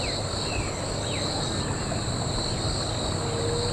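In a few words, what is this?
insects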